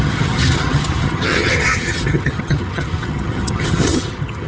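Wood campfire crackling, with a few sharp pops and knocks about a second and a half to three seconds in.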